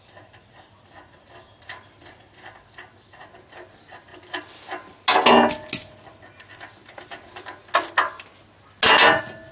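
A socket ratchet clicking in quick, even ticks as the spark plug is unscrewed from a Honda GX390 engine, then loud metal clanks with a short ringing tone, about five and a half seconds in and again near the end.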